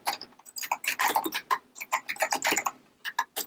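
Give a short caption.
Computer keyboard being typed on: a run of faint, irregular keystroke clicks as a command is entered at the Windows command prompt.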